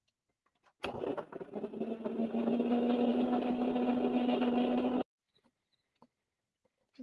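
Electric mixer-grinder running with its jar lid held down, grinding a wet paste: the motor starts abruptly, its hum settles to a steady pitch after a moment, runs for about four seconds and cuts off suddenly.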